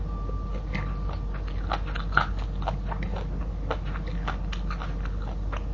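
A person chewing a meal of fried salted fish and rice close to the microphone: irregular crisp crunches and wet clicks, with one louder crunch about two and a half seconds in.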